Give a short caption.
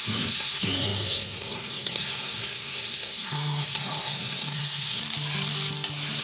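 Chopped onions and carrot strips sizzling in hot oil in a steel wok, stirred with a metal spatula that scrapes and taps against the pan.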